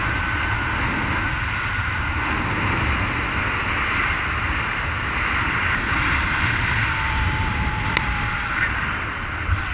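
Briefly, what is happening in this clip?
Airflow rushing over the camera microphone during a paraglider flight: a steady rush with low buffeting, faint wavering whistles, and two sharp clicks.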